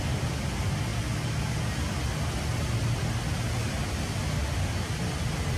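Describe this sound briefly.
Indoor waterfall, the Rain Vortex, falling into its basin: a loud, steady rush of water with a low rumble underneath.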